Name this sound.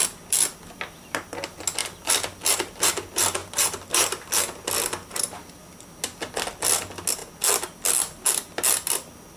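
ratchet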